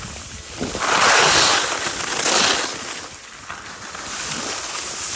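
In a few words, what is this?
wind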